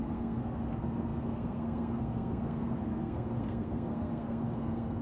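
Steady cabin noise inside an Airbus A380 in flight: an even rush of airflow and engine noise with a constant low hum.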